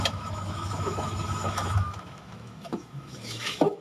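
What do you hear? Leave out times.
The 1997 Suzuki Carry (Carreta) engine runs steadily at idle.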